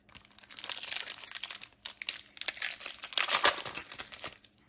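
The foil wrapper of an Upper Deck MVP hockey card pack is crinkled and torn open by hand: a dense crackle that is loudest about three and a half seconds in.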